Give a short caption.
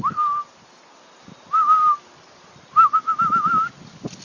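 A person whistling four short notes, the last one longer and warbling, to call a Cairn Terrier puppy. Low thuds come underneath.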